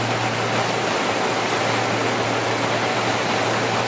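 Fully automatic baby diaper production machine running: a steady, even rushing noise with a constant low hum and no breaks or changes.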